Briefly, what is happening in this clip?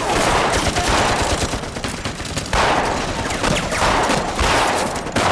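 Dense, continuous gunfire in a film battle: rifles and a heavy machine gun firing in rapid overlapping shots, a sustained fusillade.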